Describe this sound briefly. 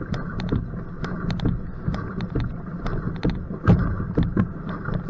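Paddle strokes splashing and water rushing past an outrigger canoe being paddled hard.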